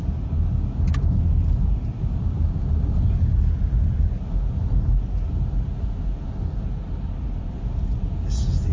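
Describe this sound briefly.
Car cabin noise while driving on a paved road: a steady low rumble of tyres and engine.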